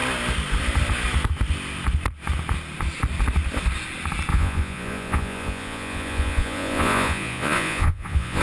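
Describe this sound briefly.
Motocross bike engine revving up and falling back again and again as it is ridden hard around a dirt track, with wind buffeting and knocking on a helmet-mounted microphone.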